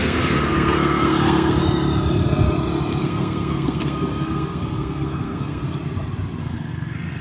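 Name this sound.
vehicle engine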